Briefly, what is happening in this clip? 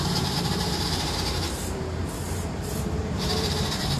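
Small DC gear motors of a two-wheeled Arduino obstacle-avoiding robot car whining as it drives, the whine cutting out briefly several times as the robot stops and starts again.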